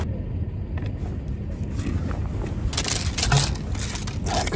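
Handling noise of a feeder rod being taken from its fabric rod cover: soft fabric rustles and light knocks of the rod sections, with a louder rustle about three seconds in that ends in a sharp tick, and another short rustle near the end.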